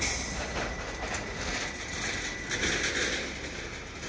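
CP diesel switching locomotives, a GP20C-ECO and GP38-2 pair, running as they move off along the yard track: a steady low rumble.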